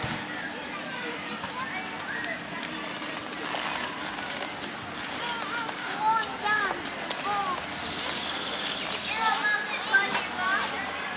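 A crowd of children shouting and calling out during a contest, with short shouts rising and falling in pitch, louder about six seconds in and again near the end.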